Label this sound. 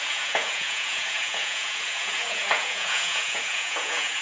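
frying fish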